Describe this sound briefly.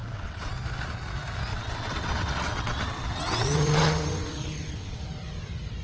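E-flite Turbo Timber RC plane's electric motor and propeller throttling up for takeoff.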